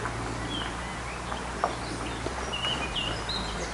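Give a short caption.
Outdoor field ambience: scattered short bird chirps over a steady low rumble of wind.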